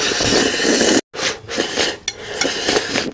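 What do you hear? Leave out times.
Chopsticks tapping and scraping against a ceramic plate in quick, irregular clicks, gathering up the last noodles.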